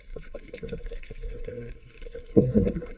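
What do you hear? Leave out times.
Water sloshing and gurgling in the shallows.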